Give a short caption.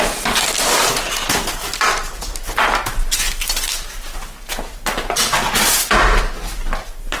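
Kitchen handling sounds: a run of knocks, clatters and thunks as things are taken off a shelf and cupboard or appliance doors are worked, over a low steady hum.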